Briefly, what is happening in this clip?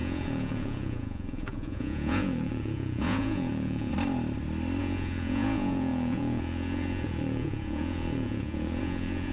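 Yamaha Raptor 700 ATV's single-cylinder engine, fitted with an HMF aftermarket exhaust, running under load on a trail, its note rising and falling again and again as the throttle is opened and closed.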